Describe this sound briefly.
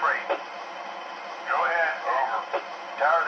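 Steady running sound from a model diesel locomotive's onboard sound system.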